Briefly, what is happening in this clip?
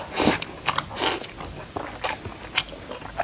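Close-miked mouth sounds of biting and chewing thick slices of glazed pork belly.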